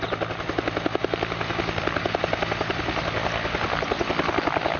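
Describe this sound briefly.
Two-bladed Bell Huey-type helicopter hovering low.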